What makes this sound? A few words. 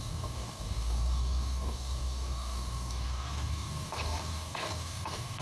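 frying pan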